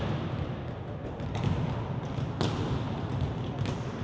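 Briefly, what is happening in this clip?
Volleyballs bouncing on a sports-hall court and being hit.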